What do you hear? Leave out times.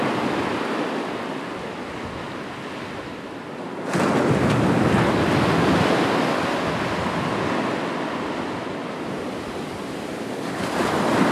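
Ocean surf.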